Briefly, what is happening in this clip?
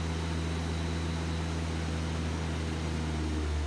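Engine-driven pump running steadily at full speed, forcing water up a drainpipe in a tall jet.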